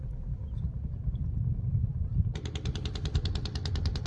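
Low, steady running of a small boat engine, joined about two and a half seconds in by a rapid, even clatter of about a dozen sharp ticks a second.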